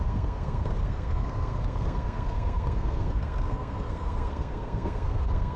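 Wind buffeting the camera microphone during a parachute descent: a steady low rumble, with a thin steady tone held throughout.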